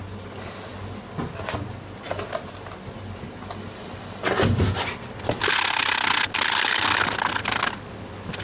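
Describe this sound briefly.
Flat wire whisk beating flour batter in a bowl.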